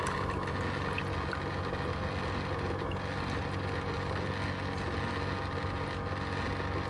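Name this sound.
coffee maker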